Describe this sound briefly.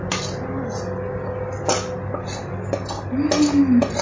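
A metal spoon clinking and scraping against stainless-steel bowls as thick sugar syrup is scraped out into the cake batter.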